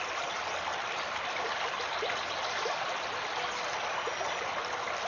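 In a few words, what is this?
stream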